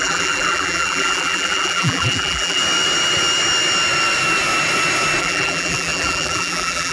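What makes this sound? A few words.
ice auger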